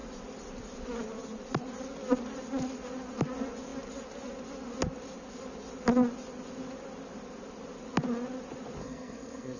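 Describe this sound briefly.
Honeybees buzzing steadily from an open hive full of bees, a strong colony.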